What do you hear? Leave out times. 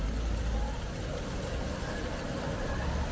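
City-square ambience: the steady hiss and splash of ground-jet fountains mixed with road traffic and the voices of passers-by. The traffic rumble swells now and then.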